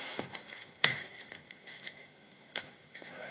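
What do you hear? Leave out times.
Fingernail picking at an adhesive seal sticker on the edge of a cardboard box.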